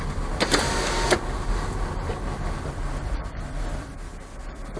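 Car cabin road and engine rumble as the car slows to a junction, fading about four seconds in as it comes almost to a stop. About a second in there is a brief mechanical whir, with a steady tone, lasting under a second.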